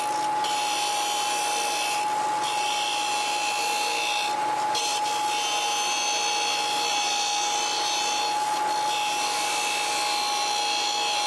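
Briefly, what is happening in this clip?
Porter-Cable bench belt sander running with a steady motor whine while a metal engine backing plate is held against the belt, making a harsh grinding hiss.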